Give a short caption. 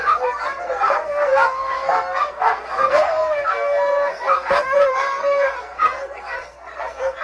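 A team of harnessed sled dogs barking, howling and yipping all at once.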